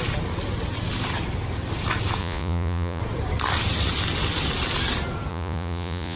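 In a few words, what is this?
fountain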